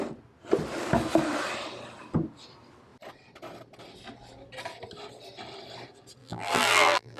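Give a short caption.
Wooden dresser drawers sliding in their runners, wood rubbing on wood.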